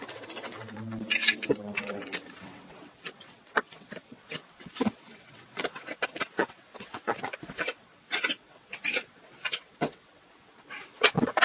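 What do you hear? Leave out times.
Parts of an old 4-inch steel bench vise being handled and set down on a wooden workbench: irregular clanks, knocks and scrapes of metal on metal and wood.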